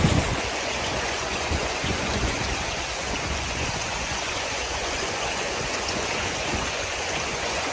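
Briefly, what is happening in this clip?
Steady rush of water in the shallow braided channels of a silty glacial river.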